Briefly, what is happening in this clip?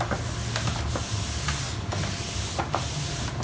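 Microfiber cloth wiping an LCD monitor screen.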